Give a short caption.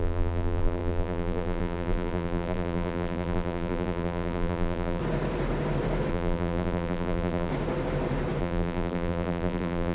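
Tour boat's motor running steadily with an even drone.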